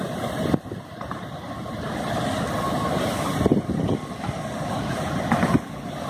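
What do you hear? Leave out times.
Strong storm wind gusting, rumbling on the microphone and rising and falling with the gusts, with a few brief thumps of wind buffeting.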